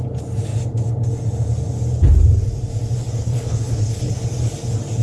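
Airbrush air compressor running with a steady low hum, with a single thump about one and a half seconds in.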